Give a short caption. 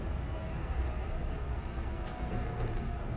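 Sanyo Electric Railway 6000 series electric train running along the track, heard from the cab: a steady rumble of wheels on rail with irregular sharp clacks over joints and points, and a couple of faint tones gliding in pitch from the traction equipment.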